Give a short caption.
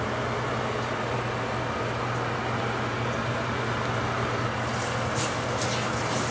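A steady low hum with background noise.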